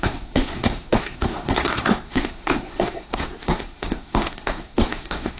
run road
running on slightly crunchy ground
run, running, steps